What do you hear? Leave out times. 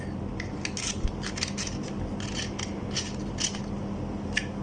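Handling noise from a switch-mode power supply circuit board being turned over in the fingers above paper.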